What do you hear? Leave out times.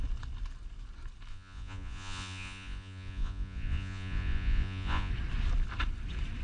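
Wind buffeting the microphone of a helmet-mounted camera on a fast mountain bike descent, with a steady low rumble and tyre hiss on the dirt trail.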